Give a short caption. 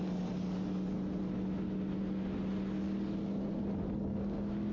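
Yamaha sport motorcycle's engine running at road speed under heavy wind rush on the microphone.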